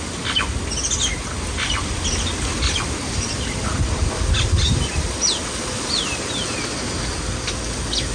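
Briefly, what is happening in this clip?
Small birds chirping.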